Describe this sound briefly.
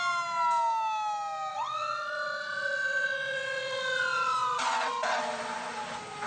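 Fire truck sirens on an emergency response: several wailing tones sweeping up and down over one another, with a long siren tone falling slowly underneath.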